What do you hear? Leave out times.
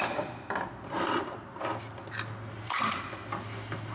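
Scraping and clicking of a screwdriver working against the metal gear housing of a disassembled wet stone polisher as the armature is pried out.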